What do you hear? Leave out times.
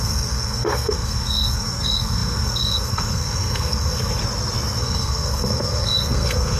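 Insect chirping.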